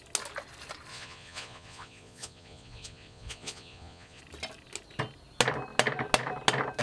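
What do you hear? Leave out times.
Steel cleaver chopping fresh lemongrass stalks on a round wooden chopping block: sharp knocks at uneven intervals.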